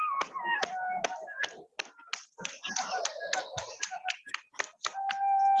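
A quick, irregular run of sharp clicks and taps, several a second, over faint wavering whistle-like tones; a steady higher tone comes in near the end.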